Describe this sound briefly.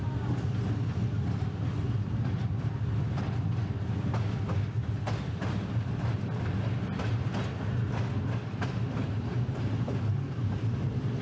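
Vintage electric streetcar running along the track, heard from inside the operator's cab: a steady low hum with irregular clicks and knocks of the wheels over the rail joints.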